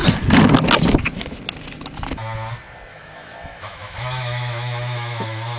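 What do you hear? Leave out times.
Electric motor of a battery-powered ride-on toy tractor whining steadily in spurts.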